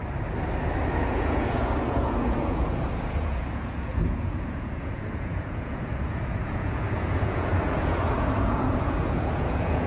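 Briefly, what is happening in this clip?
Outdoor road traffic noise, a steady rumble that swells and fades as vehicles pass.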